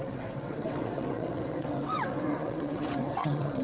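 A baby macaque's short squeak, falling in pitch, about two seconds in, then a sharp click near the end, over a steady high-pitched whine.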